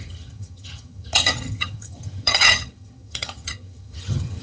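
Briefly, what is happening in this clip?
Spoon scraping and knocking against a glass bowl as thick rice-and-vegetable batter is tipped out into a non-stick frying pan.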